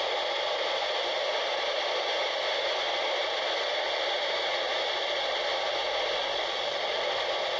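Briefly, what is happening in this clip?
Steady FM static hiss from a handheld amateur radio transceiver's speaker tuned to 29.6 MHz, the noise heard between transmissions on the 10-metre band.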